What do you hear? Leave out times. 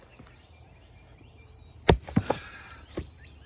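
Axe blows splitting knotty red maple firewood rounds.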